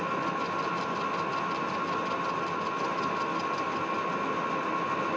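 Milling machine running with an end mill cutting the end of a steel spindle under flood coolant: a steady high whine over continuous machining noise.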